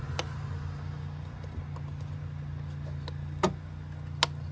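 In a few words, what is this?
hand tools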